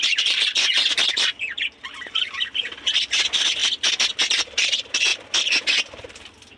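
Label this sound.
budgerigar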